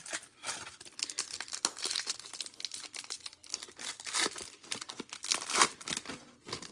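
Foil wrapper of an Upper Deck hockey card pack being torn open and handled: dense, irregular crinkling and crackling that stops just before the end.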